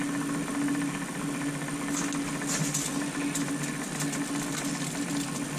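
Small electric motor of a tumbler cup turner humming steadily as it spins the tumbler, with a few faint light ticks partway through.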